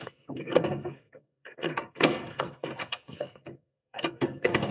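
A flathead screwdriver pressing the release slots of a plastic spring-clamp AC terminal plug while wires are pushed into the terminals. Plastic clicks, scrapes and rattles come in several short bursts.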